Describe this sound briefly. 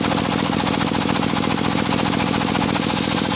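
Stationary engine driving a circular sawmill blade at a steady run, the blade ripping a long plank of medang timber with a continuous high hiss over the engine's low, even chugging.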